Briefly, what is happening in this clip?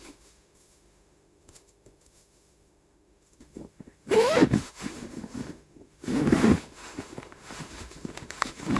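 Backpack zipper pulled in two quick loud strokes, with nylon fabric rustling and smaller handling sounds around them.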